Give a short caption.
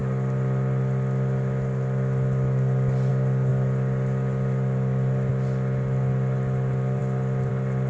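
A river boat's outboard motor running steadily at cruising speed: a constant drone with no change in pitch or throttle.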